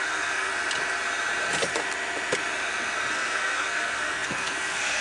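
Steady fan noise of a small plug-in heater blowing inside a car, with a few light clicks.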